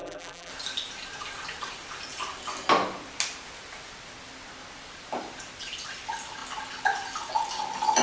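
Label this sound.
wine pouring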